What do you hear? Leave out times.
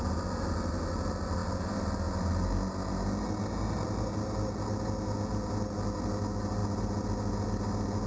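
DJI Phantom quadcopter's motors and propellers, a loud, steady buzz heard from the onboard camera. The pitch shifts slightly now and then as the motor speeds change in flight.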